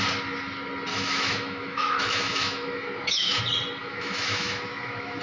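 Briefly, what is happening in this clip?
Electric arc welding on steel rod.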